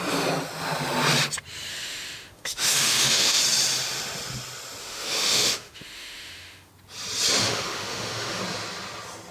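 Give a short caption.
Exhaled breath rushing through the neck of a rubber balloon as a hissing whoosh, in about six separate bursts. A few bursts carry a low hum.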